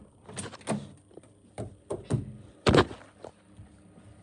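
A door being opened and handled: a series of knocks and thuds, the loudest about three seconds in.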